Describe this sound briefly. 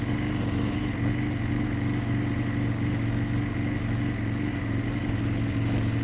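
Aprilia Tuono motorcycle engine running at a steady, moderate speed with wind and road noise, holding its pace behind slower traffic.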